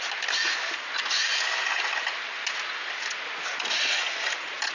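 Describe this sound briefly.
Small cordless power screwdriver running in several short spurts, backing T25 Torx screws out of a plastic tailgate liner, with sharp clicks from the bit and screws between runs.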